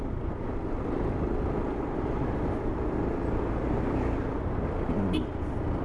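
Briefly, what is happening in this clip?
Bajaj Pulsar 150 motorcycle's single-cylinder engine running steadily while riding along a road, with a steady rush of road and wind noise.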